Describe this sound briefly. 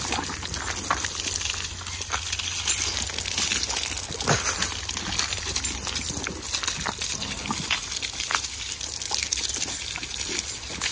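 Water from a garden hose spraying onto a horse's legs and the wet ground: a steady hiss with frequent small splashes.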